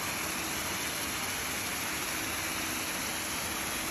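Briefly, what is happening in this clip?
Paddlewheel aerators churning the water of a fish-farm raceway, a loud, steady splashing rush.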